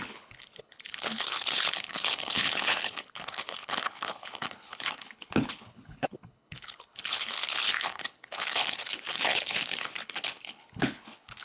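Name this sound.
card pack wrapper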